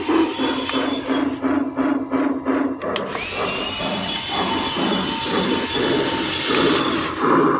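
Eztec G-gauge toy steam locomotive running, its sound unit playing a rhythmic steam chuff, about three a second, over a steady hum. After a click about three seconds in, the chuffing slows.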